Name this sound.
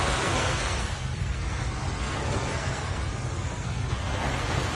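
ocean waves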